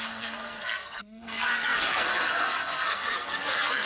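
Continuous laughter, high-pitched and tittering, over a steady low hum, breaking off briefly about a second in before resuming.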